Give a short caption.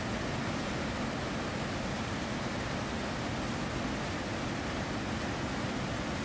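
Great Falls of Tinkers Creek, a wide waterfall pouring over a rock ledge into rapids: a steady, even rush of falling water.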